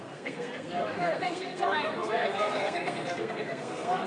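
Chatter of many people talking at once in a large chamber, overlapping indistinct conversations, a little louder from about a second in.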